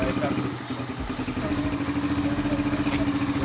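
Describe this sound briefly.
Motorcycle engine idling with a fast, even putter.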